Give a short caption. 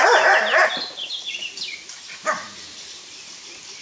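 Schipperke puppies yapping.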